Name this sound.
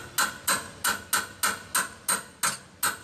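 hammer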